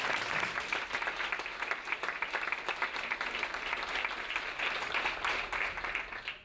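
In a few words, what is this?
audience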